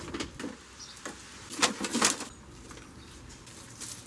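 Several sharp knocks and clatters of metal parts and tools being handled during front-end disassembly of a car, bunched in the first half, then a quieter low background.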